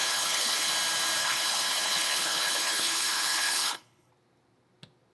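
Power drill running at a steady speed as it bores a small pilot hole into a block of oak, stopping abruptly about three and a half seconds in. A single sharp click follows about a second later.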